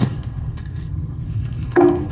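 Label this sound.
knocks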